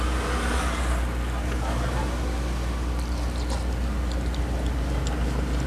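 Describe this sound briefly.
Close-miked eating sounds: biting and chewing a burger and crunching potato chips, heard as scattered short clicks and crunches.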